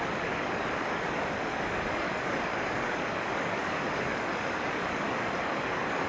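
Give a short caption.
Steady rushing background noise with no distinct events, unchanging in level.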